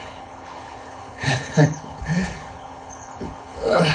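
A man's short wordless vocal sounds, low grunts and breathy exhalations, a couple about one and a half seconds in and a longer one near the end, over a faint steady hum.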